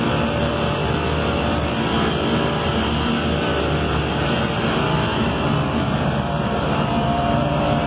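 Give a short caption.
Two newly replaced refrigeration compressors in an air-handling unit running together with a steady hum made of several even tones. Both compressors are running normally.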